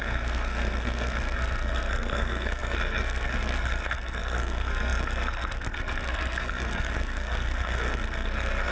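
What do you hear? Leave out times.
Go-kart engine running steadily as the kart drives laps around the circuit, heard from a camera on the kart's front fairing, with a heavy low rumble and a noisy hiss and little change in level.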